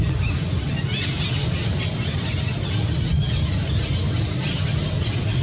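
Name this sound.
animal calls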